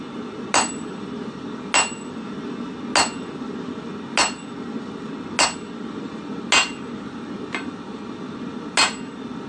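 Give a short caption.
Blacksmith's hand hammer striking hot steel on an anvil.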